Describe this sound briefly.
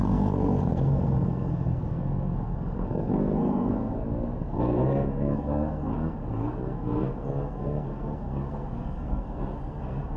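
A car driving along a street: engine hum and road noise.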